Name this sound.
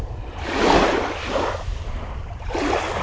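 sea waves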